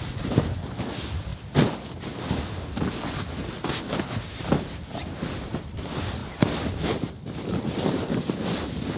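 Irregular crunching and knocking, with a few sharper knocks about 0.5, 1.5, 4.5 and 6.5 seconds in.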